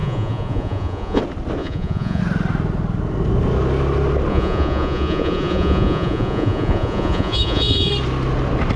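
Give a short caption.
Yamaha Fascino scooter's engine running while riding, its pitch rising and easing several times as the throttle opens and closes, over a steady rushing noise.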